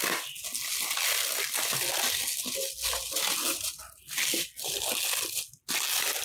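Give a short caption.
Black plastic bag and plastic stretch wrap crinkling and tearing as they are pulled off by hand, in irregular rustling bursts, with a couple of dull knocks from handling the stand.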